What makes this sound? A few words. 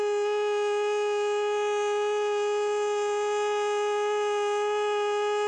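siren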